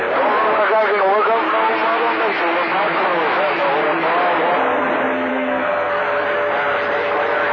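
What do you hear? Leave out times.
CB radio receiving long-distance skip on channel 28: garbled voices buried in static, with steady whistling tones over them.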